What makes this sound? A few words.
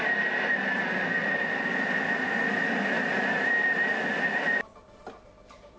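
food processor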